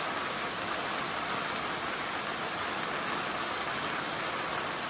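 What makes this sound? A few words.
rain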